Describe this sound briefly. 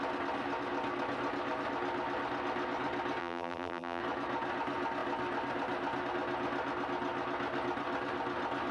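Boat engine running steadily at a constant speed: a loud, even mechanical drone.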